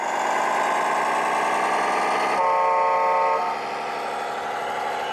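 Scale RC truck's engine sound running steadily, fading in at the start, with a horn blast of about a second near the middle.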